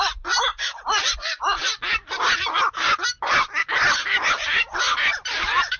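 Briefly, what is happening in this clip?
Black-crowned night heron calls.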